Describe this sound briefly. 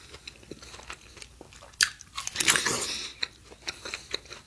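Close-miked eating: crisp bites and crunchy chewing of raw produce.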